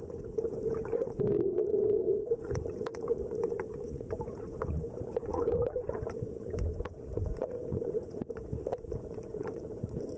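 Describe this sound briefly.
Underwater ambience picked up by a submerged camera: a steady drone that swells and fades, with scattered sharp clicks and low thumps throughout.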